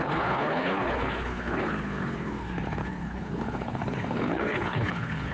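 Trials motorcycle engine revving in short blips, its pitch rising and falling as the rider works the throttle through the obstacles, with a sharp knock about four and a half seconds in.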